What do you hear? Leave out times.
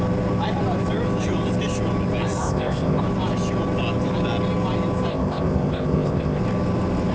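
Cabin sound of a 2003 New Flyer DE40LF diesel-electric hybrid bus (Cummins ISB diesel with Allison EP40 hybrid drive) cruising at freeway speed. It is a steady drone with a constant whine above it and light rattles.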